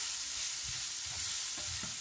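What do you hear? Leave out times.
Chopped vegetables sizzling in hot oil in a frying pan while a wooden spatula stirs in coconut flakes.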